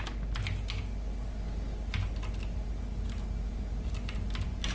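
Computer keyboard keys clicking as a command is typed, in short irregular bursts of a few keystrokes with pauses between.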